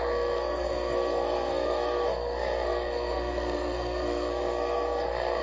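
Dental lab vibrator humming steadily while dental stone is vibrated into an impression to drive out trapped air.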